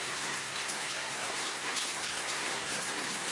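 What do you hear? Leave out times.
Steady rain falling on grass and a wet paved path with puddles, as an even hiss with close single drop hits throughout.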